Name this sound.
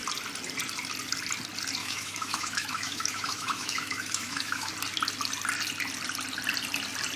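water flow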